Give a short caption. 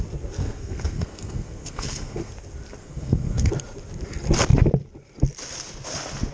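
Rustling, scraping and knocking of someone clambering along a fallen tree trunk.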